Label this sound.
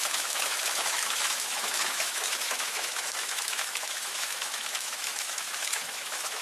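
hail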